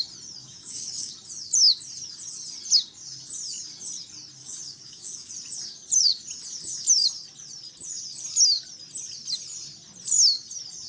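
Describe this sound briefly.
A flock of white-eyes (pleci) chirping together in a dense, unbroken chorus of short, high calls.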